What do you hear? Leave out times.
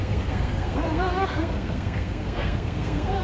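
Steady low outdoor rumble of traffic and background noise, with faint voices of people nearby rising now and then.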